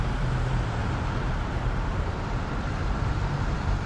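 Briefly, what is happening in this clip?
Steady city street traffic noise: road vehicles running past with a continuous low rumble.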